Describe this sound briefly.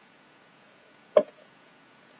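Computer mouse clicks over a faint steady hiss.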